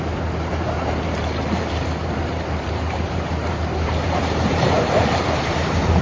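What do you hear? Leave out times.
Sea washing against shoreline rocks, with wind on the microphone.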